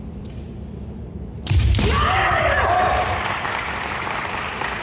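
Kendo exchange: a sudden sharp crack of bamboo shinai striking, a little over one and a half seconds in, with a loud kiai shout that is held for about a second and then fades into the hall's echo.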